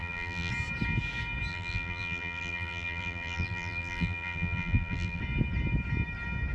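Railway level-crossing warning bells ringing in rapid, even strikes, which cut off shortly before the end as the crossing is about to reopen, over a steady low rumble.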